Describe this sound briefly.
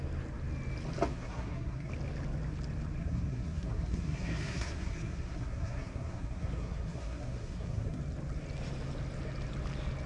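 Steady low rumble of seaside ambience, wind and sea against a breakwater.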